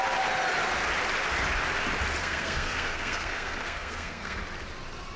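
Audience applauding, loudest at first and slowly dying away over a few seconds.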